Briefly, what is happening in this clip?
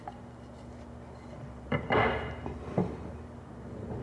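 Wooden cap set down onto the top of a wooden centerboard trunk.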